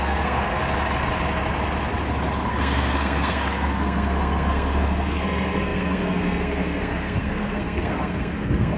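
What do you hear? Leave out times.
A city transit bus running close by in street traffic.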